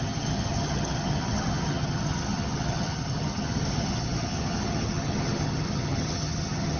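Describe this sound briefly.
Turbofan engines of an Airbus A330-223F freighter (Pratt & Whitney PW4000 series) running at taxi power: a steady jet rush with a high whine.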